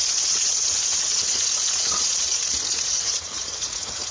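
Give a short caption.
A meat patty sizzling in a cast-iron skillet over a campfire.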